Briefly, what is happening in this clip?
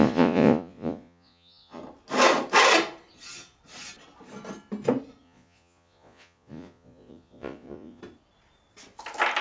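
A steel motor mounting plate and an electric motor being set down, shifted and bolted together on a wooden workbench: irregular knocks and scrapes of metal on wood and metal.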